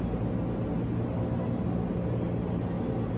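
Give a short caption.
Steady low mechanical hum and rumble, holding a few low steady tones without rising or falling.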